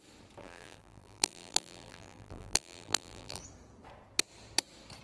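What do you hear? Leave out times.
Click-type torque wrench tightening wheel spacer lug nuts.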